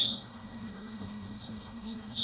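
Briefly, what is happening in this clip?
Crickets chirping faintly at night in an even, pulsing rhythm.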